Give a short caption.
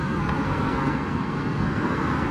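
EMD GP40-2 diesel locomotive with a turbocharged 16-cylinder engine working as it pulls a freight train.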